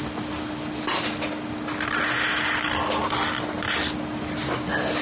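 Pen drawing on paper: faint scratching strokes of the pen tracing outlines, with a small tap about half a second in.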